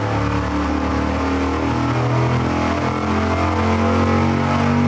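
Carbureted dyno engine running on methanol through a QFT methanol carburetor, pulled under full load on the engine dyno. Its note climbs steadily in pitch as revs rise from about 3,500 toward 5,200 rpm.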